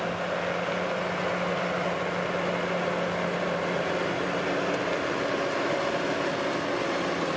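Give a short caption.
A JCB Fastrac 3220 tractor's engine running steadily under load as it pulls a harrow across ploughed ground.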